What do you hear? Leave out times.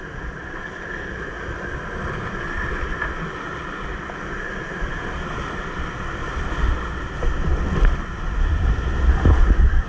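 Whitewater rushing around a kayak, heard through a deck-mounted action camera as it runs a rapid.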